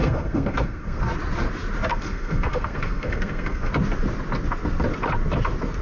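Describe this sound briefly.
Irregular clicks, knocks and scrapes of an oversized retaining clip being worked at by hand under a car's steering column.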